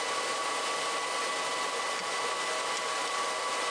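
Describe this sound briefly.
Tractor and planter running steadily: an even rush with a constant high whine.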